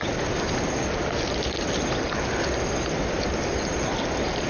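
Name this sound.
insects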